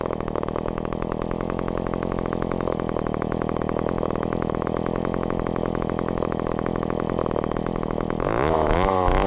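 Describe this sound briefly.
John Deere 30 (Echo CS-302) two-stroke chainsaw running well.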